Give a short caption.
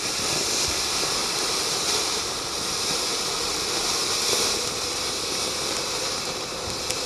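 A firework ground fountain burning with a steady hiss.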